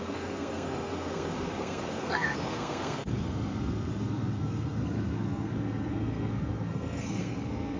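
Steady rush and low hum of jet airliners and ramp equipment on an airport apron, with an abrupt change about three seconds in and a single sharp knock near the end.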